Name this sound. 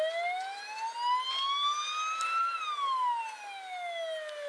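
ambulance siren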